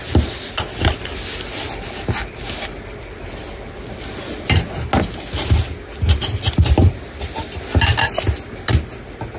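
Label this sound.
Lego bricks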